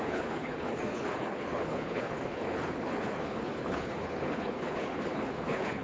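Metro train running, heard from inside the moving carriage: a steady, loud noise that does not break or change.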